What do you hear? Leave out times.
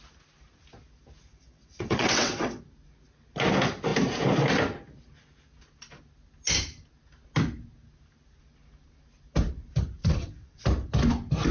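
Knocks and clatter of tools and mount hardware being handled, in short bursts with pauses between.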